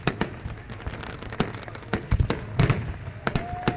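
Aerial fireworks display: a rapid, irregular run of about a dozen loud bangs from bursting shells over a low rumble, the bangs heaviest a little past the middle.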